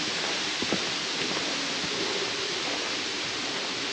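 Steady rushing hiss of a small river flowing over and around stepping stones, with a faint knock about half a second in.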